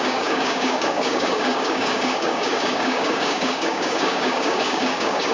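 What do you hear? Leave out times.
Passenger train coaches rolling past at close range, steel wheels clattering rhythmically over the rail joints with a loud steady rumble.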